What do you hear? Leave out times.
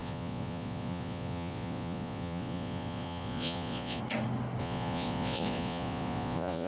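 Recurve archery shooting.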